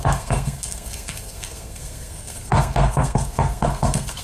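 Wooden spoon knocking against a glass bowl while beaten egg is worked into stiff choux paste (panade) that has not yet come together. A few quick knocks at the start, a pause, then a run of about eight knocks, roughly five a second, from about three seconds in.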